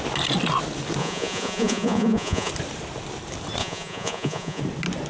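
Black bear cubs wrestling in dense undergrowth: scattered rustling and crackling of leaves and twigs, with a short insect buzz about one and a half seconds in.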